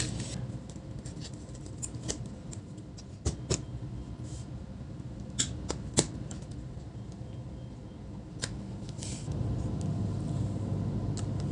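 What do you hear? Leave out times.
Scattered sharp clicks and taps of small metal parts and a precision screwdriver while a laptop display hinge is fitted and screwed to the chassis.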